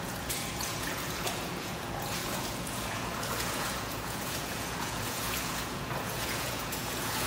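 Shallow floodwater sloshing and splashing steadily as people wade through it.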